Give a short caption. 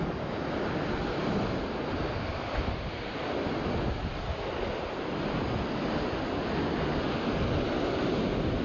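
Heavy surf breaking and churning against a rock ledge, a loud continuous rush that swells again and again as waves come in, with wind buffeting the microphone.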